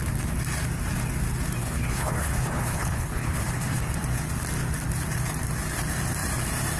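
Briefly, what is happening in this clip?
Wire sparklers burning with a faint fizzing crackle and scattered ticks.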